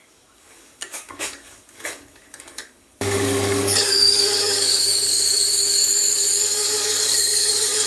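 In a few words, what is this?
lathe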